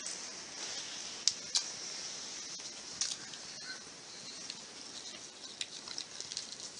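Flatbread being torn apart by hand: soft crackling and rustling with a few sharp ticks, over a steady high-pitched hiss.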